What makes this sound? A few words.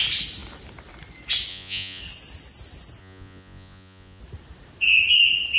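songbird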